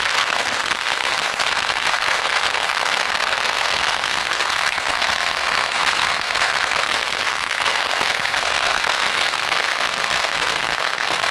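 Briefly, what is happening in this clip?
A beehive rocket battery firing masses of small bottle rockets at once, making a dense, unbroken crackle of countless pops at an even level.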